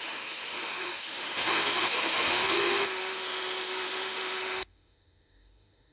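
Bench table saw running and cutting through a small block of wood on a crosscut sled to form a tenon. It is loudest for about a second and a half in the middle while the blade is in the wood, and the sound starts and stops abruptly.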